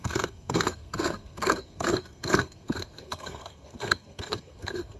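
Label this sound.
pick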